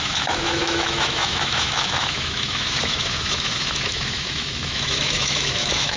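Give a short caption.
Battered alligator meat deep-frying in hot oil in a propane fryer, a steady sizzle.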